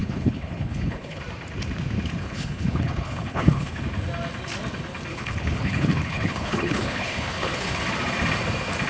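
Street ambience with a rumble on the microphone and indistinct voices. An auto-rickshaw engine grows louder toward the end as it approaches.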